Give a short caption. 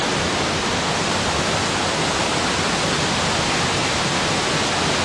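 Baker's Falls waterfall: a loud, steady rush of falling water.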